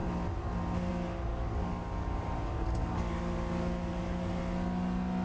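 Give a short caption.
1975 Porsche 911 2.7 Carrera's air-cooled flat-six engine racing under hard load.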